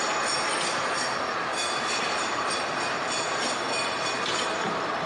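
Machine-shop din: lathes and other machine tools running steadily, with a single sharp metallic click near the end.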